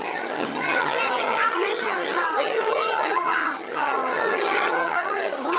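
Many children's voices talking and calling over one another at once: the steady chatter of a crowded room.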